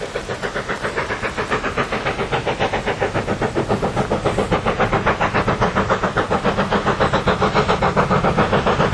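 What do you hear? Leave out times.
Southern Railway U class two-cylinder 2-6-0 steam locomotive No. 1638 working hard up a steep bank, its exhaust beats coming in a rapid, even rhythm.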